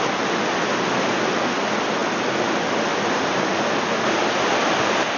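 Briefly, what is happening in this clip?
Creek water rushing steadily over boulders in a series of small cascades.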